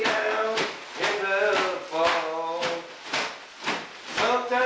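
A plastic garbage bag being squeezed and crinkled as a rhythm instrument, with a sharp crackle about twice a second in a steady beat. Over it a man's voice carries a tune in held, bending notes.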